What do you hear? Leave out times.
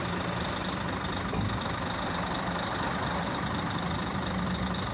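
Tandem-axle tipper trailer's steel dump body being lowered over a truck's steady idle.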